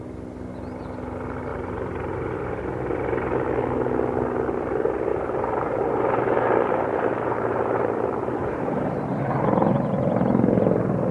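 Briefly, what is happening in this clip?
Mil Mi-24P attack helicopter flying past, its rotor beating and engines running.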